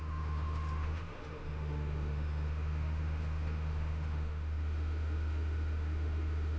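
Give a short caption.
Tractor engine running steadily, heard from inside the cab.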